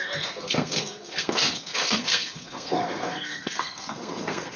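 A Doberman whining and whimpering in eager excitement for treats, with short cries between quick knocks and scuffs as she dashes about.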